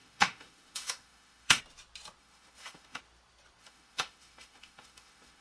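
Scattered sharp clicks and taps, the loudest about half a second and about one and a half seconds in, as a DIN-rail end clamp is set on the rail beside the terminal blocks and its screw is turned with a screwdriver.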